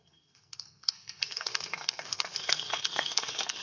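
A crowd clapping, starting about a second in and building into steady applause.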